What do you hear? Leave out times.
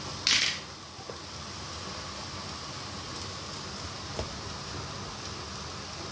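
Minced garlic sizzling steadily in oil in a nonstick frying pan, close to burning.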